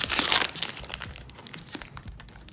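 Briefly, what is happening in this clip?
Pokémon booster pack's foil wrapper being torn open and crinkled by hand, in two loud bursts of crinkling.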